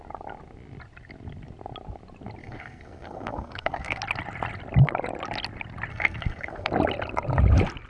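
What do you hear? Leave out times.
Water gurgling and sloshing around a spearfisher's head camera as he surfaces and dives again.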